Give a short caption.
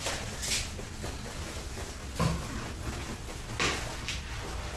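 Washing up at a kitchen sink.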